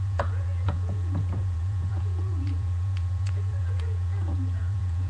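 Scattered small clicks and light knocks of a hand handling small objects close to the microphone, over a steady low electrical hum.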